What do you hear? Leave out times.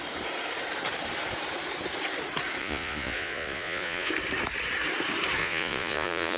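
Sled sliding fast down an icy slope: a steady rushing hiss of the slide and wind on the microphone.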